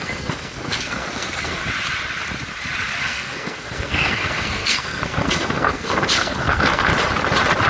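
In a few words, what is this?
wind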